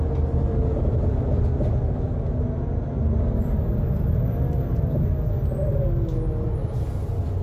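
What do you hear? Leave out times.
NefAZ 5299 low-floor city bus heard from inside the cabin while driving: a steady engine and road rumble, with the engine note rising and falling as the bus speeds up and slows down.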